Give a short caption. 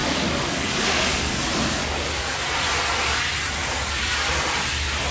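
High-pressure washer jet hissing steadily against the stainless steel tank of a tanker truck, with a steady low hum underneath.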